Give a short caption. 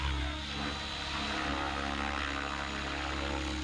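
T-REX 700 radio-controlled helicopter in flight, its rotor and drive running with a steady hum and whine.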